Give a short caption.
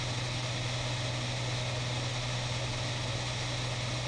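Beriev Be-103 amphibian's twin Continental IO-360 piston engines and propellers running steadily in cruise flight, a constant low drone, with air rushing past the outside of the hull.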